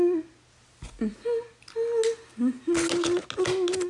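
A woman humming a string of short closed-mouth 'mm' notes at a few different pitches, with a couple of sharp clicks near the end.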